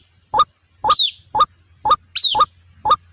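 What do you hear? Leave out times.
White-breasted waterhen calling over and over in a steady rhythm.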